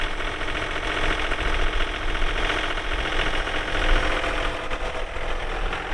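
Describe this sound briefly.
John Deere 3039R compact tractor's three-cylinder diesel engine running with a steady clatter as the tractor drives forward and back, its pitch shifting slightly now and then.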